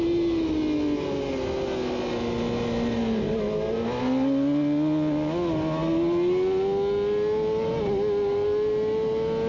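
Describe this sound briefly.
Kawasaki ZX-10R superbike's inline-four engine held at high revs flat out, with steady wind rush.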